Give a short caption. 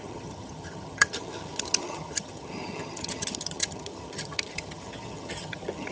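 Flat pry tool working along the edge of a cracked iPhone 5, prying the front screen assembly loose from the frame.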